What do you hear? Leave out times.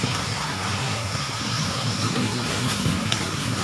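Steady low outdoor rumble with a faint steady hum above it, running on without a break.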